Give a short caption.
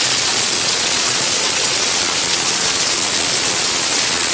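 Heavy downpour of rain pelting a wet paved street, a steady even hiss.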